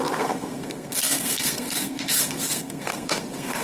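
Close handling of a plastic Lego model: rubbing at first, then a run of light clicks and taps from about a second in.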